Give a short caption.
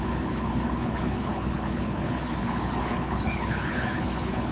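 A JCB 3DX backhoe loader's diesel engine runs steadily while the backhoe digs.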